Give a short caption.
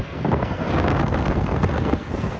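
Strong gusty wind buffeting the microphone, with the jet-engine noise of an easyJet Airbus A320-family airliner passing low overhead on approach underneath it.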